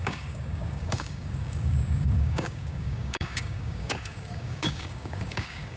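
Machete blade chopping into the base of a bamboo shoot: a series of sharp chops, about nine, roughly one every three-quarters of a second.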